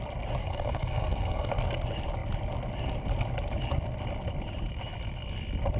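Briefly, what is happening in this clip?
Steady rumble of wind and vibration on a handlebar-mounted GoPro Hero 1 in its housing as a cyclocross bike rolls over rough grass, with a few sharp knocks from bumps.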